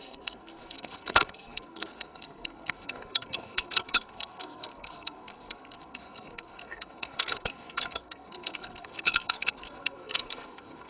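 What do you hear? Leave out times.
Sharp, irregular clicks from handling and working the mechanism of a 1960s Metamec wind-up mantel clock, with several bursts of rapid clicking.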